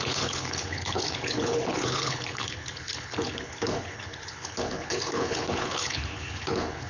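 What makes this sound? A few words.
simmering curry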